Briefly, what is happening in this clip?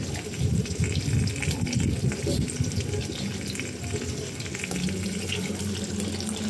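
Water being poured from a bowl into a hot wok of stir-fried cassava over a wood fire, splashing unevenly.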